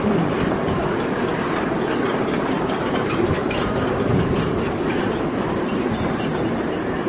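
Stadium crowd in the stands making a steady din of many voices while a penalty kick is set up in a shootout.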